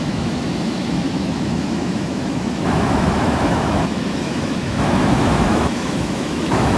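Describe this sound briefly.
Heavy ocean surf breaking and washing in over shoreline rocks.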